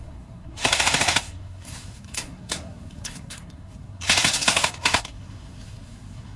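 Airsoft M4-style rifle firing two short full-auto bursts of rapid shots, the first about half a second in and a longer one about four seconds in. A few single sharp clicks fall between the bursts.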